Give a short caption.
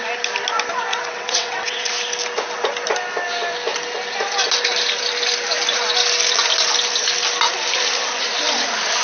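Metal ladle stirring and clanking against a wok while food sizzles in hot oil, with frequent sharp scrapes and knocks.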